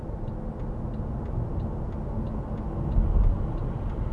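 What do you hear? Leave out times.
Inside the cabin of a Mercedes-Benz W212 E-Class driving at speed: a steady low rumble of tyre and road noise with the engine underneath, swelling louder several times.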